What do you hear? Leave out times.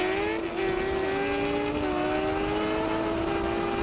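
Vehicle engines accelerating hard through the gears.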